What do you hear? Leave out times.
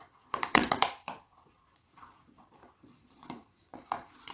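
A clear plastic cup cut into strips crinkling and clicking in the hands as sock loops are woven and pressed around it, in a handful of short crackles with quiet between.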